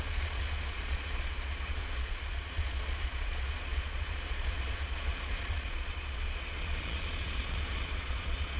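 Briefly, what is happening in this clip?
Dual-sport motorcycle cruising at a steady speed, its engine running evenly under heavy wind rumble on the action camera's microphone.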